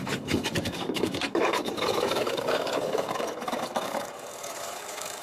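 A paintbrush scrubbing dust off a plastic floor-fan grille: quick, scratchy bristle strokes with small clicks against the plastic ribs, which turn softer and quieter about three and a half seconds in.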